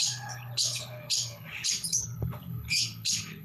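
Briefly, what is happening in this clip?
Female Fischer's lovebird giving a long series of short, shrill chirps in quick runs with brief pauses.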